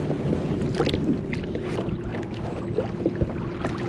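Water lapping and splashing lightly against a kayak hull, with small scattered knocks and taps on the boat.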